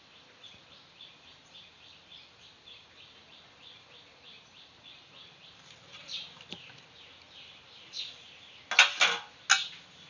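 Curry paste going into a metal wok of heating coconut cream, with a few loud, sharp scraping and clattering noises in two clusters about a second apart near the end. Before that there is only a faint, high, regular chirping, about four a second.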